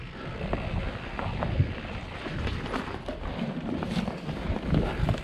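Mountain bike riding downhill on a dirt trail: tyres rolling over dirt and stones, with frequent small knocks and rattles from the bike over the bumps, and wind noise on the helmet camera's microphone.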